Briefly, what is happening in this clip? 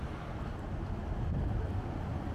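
City street traffic rumbling steadily.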